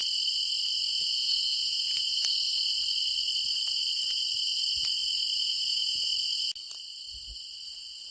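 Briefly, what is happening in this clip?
Steady chorus of crickets and other night insects, a continuous high-pitched shrilling in several layers.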